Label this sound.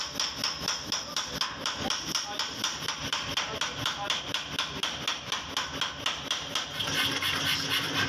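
power hammer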